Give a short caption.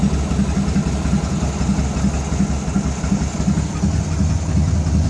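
Motorcycle V-twin engine tuned with a ThunderMax ECM, idling slowly at a low idle of about 647 rpm with a steady, rhythmic exhaust pulse.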